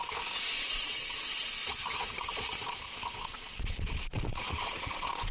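Fire hose nozzle spraying a steady hissing jet of water, with scattered crackles. About three and a half seconds in, loud low rumbling thuds take over for about a second, with another just before the end.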